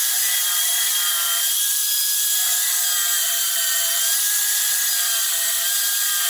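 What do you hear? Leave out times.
Corded Makita jigsaw cutting through thin wooden lattice slats.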